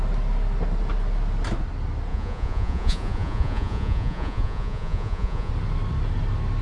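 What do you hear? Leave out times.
Peterbilt 337 tow truck's diesel engine running steadily while the truck is moved into position.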